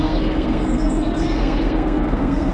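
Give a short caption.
Class 60 diesel locomotive 60056 approaching at the head of a heavy biomass freight train, its engine rumble growing steadily louder. Small birds chirp over it.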